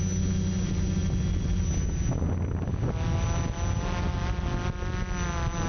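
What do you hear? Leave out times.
Hexacopter's electric motors and propellers whirring, heard from the camera mounted on the craft.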